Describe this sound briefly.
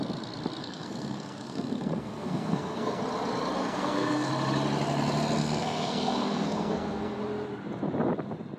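Guy Wulfrunian double-decker bus's Gardner six-cylinder diesel running as the bus pulls away.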